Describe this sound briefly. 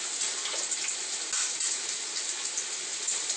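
Food frying in a pan: a steady sizzle with scattered crackles and pops.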